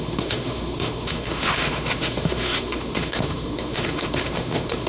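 Irregular light clicks and taps, about three a second, from a metal spoon being handled and knocked against kitchen things while measuring out salt.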